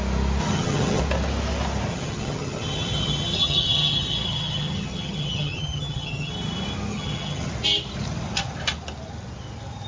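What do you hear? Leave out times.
Street traffic.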